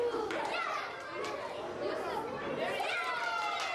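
Children's voices calling and chattering in a hall, with a few sharp clicks of ping-pong balls bouncing on a table.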